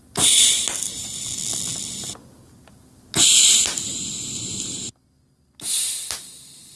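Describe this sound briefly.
Small stainless-steel parts being handled and fitted together by hand, with scattered light metallic clicks and a brief low hum.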